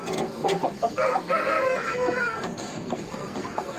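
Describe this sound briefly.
Aseel rooster giving quick runs of short clucks.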